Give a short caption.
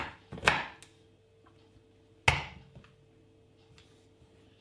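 Chef's knife chopping a bar of dark chocolate on an end-grain wooden chopping board.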